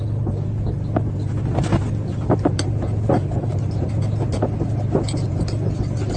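Ripe bananas being mashed with a fork in a glass bowl: irregular soft squishes and light taps and clinks of the fork against the glass, over a steady low hum.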